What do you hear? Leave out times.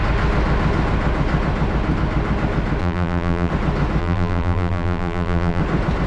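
Small fishing boat's engine running steadily at low speed, a constant low rumble.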